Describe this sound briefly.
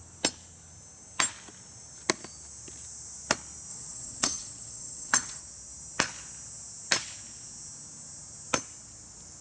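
An Estwing EBM machete's drop-forged 1055 carbon steel blade chopping into a very hard, dry, weathered branch on a stump.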